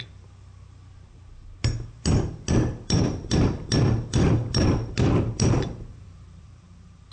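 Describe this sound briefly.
Hammer tapping a steel socket used as a driver in the housing of a Vickers VTM42 hydraulic power-steering pump, seating the new shaft seal. Sharp ringing taps come in bursts of three or four.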